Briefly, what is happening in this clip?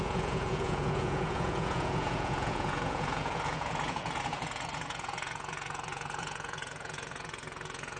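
Pickup truck engine pulling away while towing a disabled off-road race buggy.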